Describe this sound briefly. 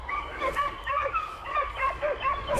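Pack of hunting dogs baying and barking without a break, several voices overlapping, as they work a wild boar.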